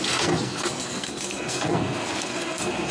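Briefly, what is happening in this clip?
Hinge-making production machine running.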